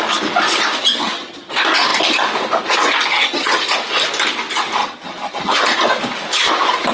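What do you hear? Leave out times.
Latex twisting balloons squeaking and rubbing against each other as they are twisted and locked together by hand. The sound is a steady run of short squeaks and creaks, with a few brief pauses.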